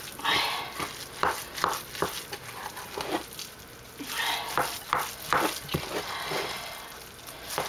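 A spoon stirring a thick, wet tofu and mayonnaise mixture in a glass bowl. It makes soft squelching scrapes, with sharp clicks of the spoon against the glass in two runs of three, the first about a second in and the second about four and a half seconds in.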